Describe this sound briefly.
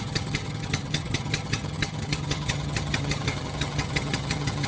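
Tractor engine running steadily with a fast, regular putter.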